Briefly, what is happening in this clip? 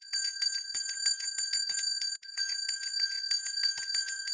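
A small bell rung rapidly, its quick strikes merging into a fast ringing trill. It comes in three bouts with short breaks between them.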